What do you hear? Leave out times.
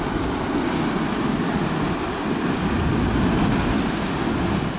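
Ocean surf surging and churning inside a narrow limestone sea pit, a steady rush with slight swells, heavy in the low end, with wind buffeting the microphone.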